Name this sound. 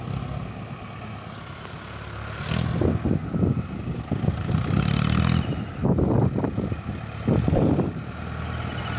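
tractor engine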